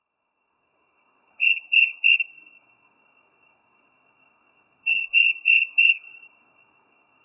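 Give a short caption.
A songbird singing.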